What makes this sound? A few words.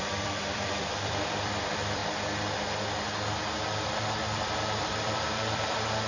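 drone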